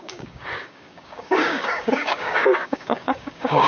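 A man's wordless vocal reactions, short exclamations and groans, to the kick of a 12-gauge shotgun just fired. A few sharp clicks come near the end.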